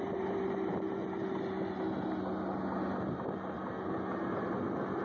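Komatsu D65PX crawler dozer's diesel engine running steadily under load, heard from a distance, with a few faint knocks from the tracks.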